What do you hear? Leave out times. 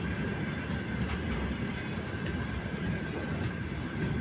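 Freight train of open-top gondola wagons rolling past, a steady low rumble of wheels on rail with a faint steady high tone running over it.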